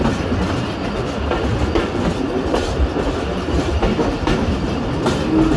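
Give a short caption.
Steel wheels of a moving passenger coach clattering over rail joints and station points, over a steady running rumble.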